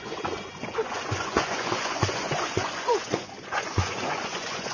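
River water splashing and sloshing around a swimmer paddling through it, with irregular short plops.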